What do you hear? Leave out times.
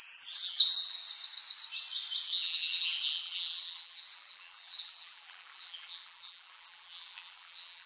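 Small birds singing: bursts of rapid high trills and chirps.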